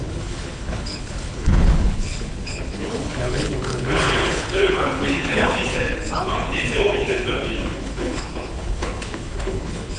Ottignies-Louvain-la-Neuve, Belgique - In the supermarket
Shopping in the supermarket, on a quiet saturday afternoon.